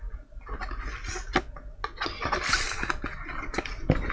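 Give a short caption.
Purple cardstock tubes being handled and moved across a table: scattered light taps and clicks of card.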